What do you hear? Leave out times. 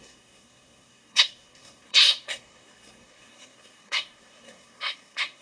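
Zebra finches calling: short, squeaky calls at irregular intervals.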